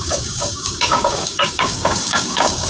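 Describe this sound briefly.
Strips of burger steak frying with a faint sizzle in a nonstick grill pan, in their own rendered fat with no added oil, while a wooden spatula stirs them, making irregular clicks and scrapes against the pan.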